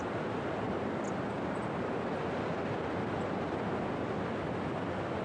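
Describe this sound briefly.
Ocean surf breaking on the beach below, a steady wash of noise, with a few faint high chirps.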